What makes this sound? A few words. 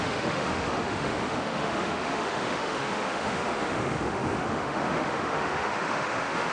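ocean waves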